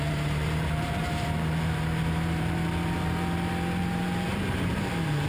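Onboard sound of a Striker race car's Ford Duratec ST170 2.0-litre four-cylinder engine running hard under acceleration out of a corner, its pitch climbing slowly, with a brief change in pitch about five seconds in.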